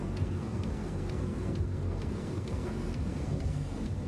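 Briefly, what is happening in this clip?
A motorboat's engine running steadily under way, with wind buffeting the microphone and water rushing past the hull.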